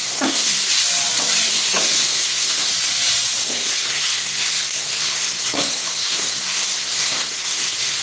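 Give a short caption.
Shredded chicken and onions sizzling steadily in oil in a non-stick frying pan while being stirred with a wooden spatula, which now and then knocks or scrapes against the pan.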